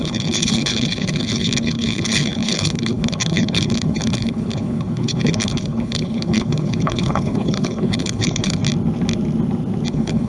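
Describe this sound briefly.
A car driving along a dirt road mixed with a little asphalt, with a steady low road rumble and the rattly hiss of tyres on the loose surface.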